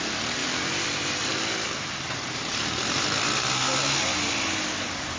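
Engine of a small lifted 4x4 running through a muddy water hole, its revs rising and falling a few times, with water churning around the tyres.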